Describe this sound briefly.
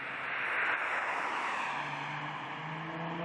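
Infiniti G37x's 3.7-litre V6 with a Fast Intentions cat-back exhaust and resonated high-flow cats, driving past.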